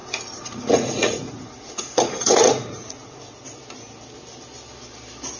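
A few light clicks and knocks of small metal jeweller's tools handled on a workbench, with one louder clatter just under two and a half seconds in.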